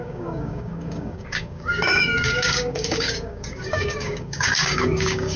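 A cat meowing a couple of times, with light metal clicks of tools in between and a short sharp noise about four and a half seconds in.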